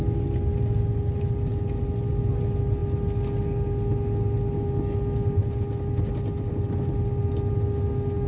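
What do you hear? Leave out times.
Airbus A319 cabin noise on the landing rollout, decelerating after touchdown: a heavy, steady rumble from the wheels on the runway under several steady whining engine tones that sink slowly in pitch as the engines wind down.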